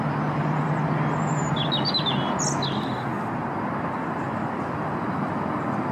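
A short run of small-bird chirps, quick high notes about one and a half to two and a half seconds in, over steady outdoor background noise with a low hum in the first half.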